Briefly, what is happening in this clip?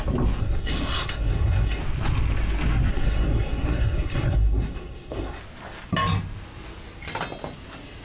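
Metal clanks and knocks of steel parts being handled at a bench vise.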